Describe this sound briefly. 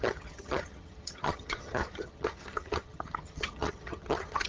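Close-miked wet chewing of spicy bibim noodles: a run of sharp, irregular clicks and smacks.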